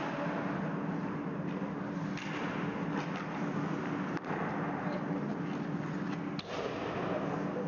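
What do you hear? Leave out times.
Ice hockey play in an indoor rink: a steady scraping of skate blades on the ice over a low, steady hum, with a few sharp clacks from sticks and puck.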